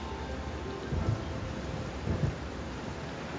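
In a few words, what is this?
thunderstorm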